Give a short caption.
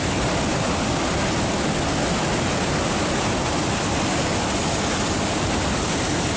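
Heavy surf breaking on a rocky shore.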